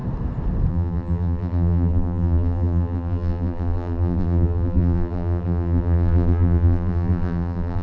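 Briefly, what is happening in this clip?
Wind buffeting the microphone over the steady low rumble of a mountain bike rolling along a dirt singletrack, with a few faint rattles and clicks.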